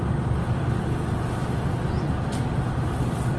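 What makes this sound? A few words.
broom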